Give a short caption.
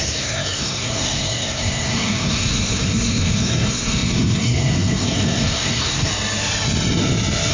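Electric 450-size RC helicopter, an HK-450 clone of the T-Rex 450, flying: a steady high motor whine over the rotor blades' whoosh. Its tones sweep up and down as it moves about.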